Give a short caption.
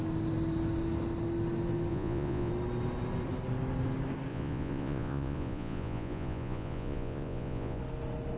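Kawasaki Z900's inline-four engine with a performance exhaust running hard at highway speed, its pitch climbing slowly and stepping back down a few times, over steady wind rush.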